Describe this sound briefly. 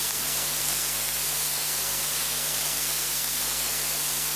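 Steady hiss, strongest in the treble, with a low steady hum underneath; nothing changes over the whole stretch.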